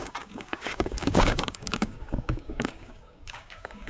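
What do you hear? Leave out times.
Handling noise from a camera being picked up and carried.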